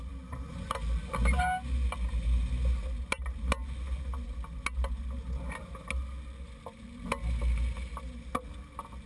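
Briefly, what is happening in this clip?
Road and wind noise at a camera fixed under the front suspension of a lifted 1994 Jeep Cherokee XJ driving on the road.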